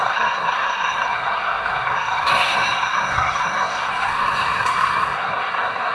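Hydraulic pump and drive motor of a radio-controlled CAT 320 excavator model whining steadily as the boom and bucket are worked, with a short hiss about two seconds in.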